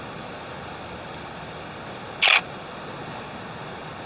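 Nikon D5600 DSLR taking a single shot about two and a half seconds in: one short, sharp shutter and mirror clack, heard as a quick double click.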